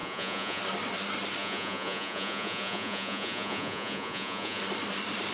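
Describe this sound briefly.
Freight train box wagons rolling past at close range: a steady loud rumble and clatter of steel wheels on the track, with a steady low hum underneath.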